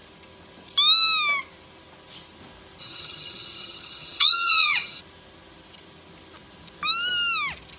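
A very young grey kitten mewing three times, thin high-pitched mews about three seconds apart, each rising and then falling in pitch.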